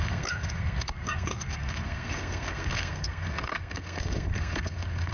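Digging in soil with a hand tool: repeated short scrapes and clicks as dirt and stones are worked loose, over a low steady rumble.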